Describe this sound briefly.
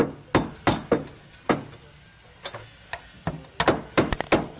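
Hammers driving nails through steel joist hangers into a wooden deck board.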